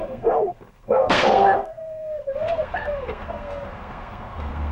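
A dog barking sharply a few times, then a thin, wavering whine for a second or two.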